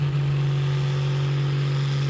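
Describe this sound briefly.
Modified diesel farm tractors pulling a weight-transfer sled at full throttle, their engines running loud and steady at high revs.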